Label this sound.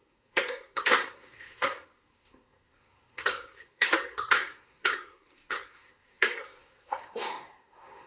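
glass bowl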